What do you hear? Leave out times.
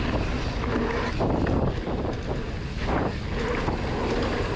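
Mountain bike riding fast down a dry dirt trail: knobby tyres rolling and crunching over hardpack, heavy wind buffeting the microphone, and occasional sharp knocks and rattles from the bike over bumps.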